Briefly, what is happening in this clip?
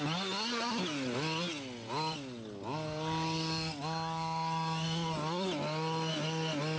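Losi 5ive-T RC truck's 26cc two-stroke gas engine running at high revs, held at a steady high note for stretches, with its pitch dropping and climbing back several times as the throttle is let off and opened again.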